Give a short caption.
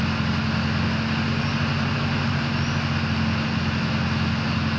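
A large truck's diesel engine idling, a steady low drone that does not change.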